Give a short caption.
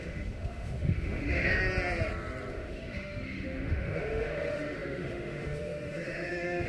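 A flock of sheep bleating, with many calls overlapping continuously.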